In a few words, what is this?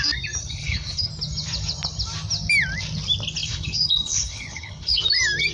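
goose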